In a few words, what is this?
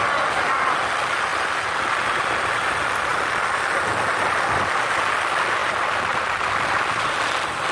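road noise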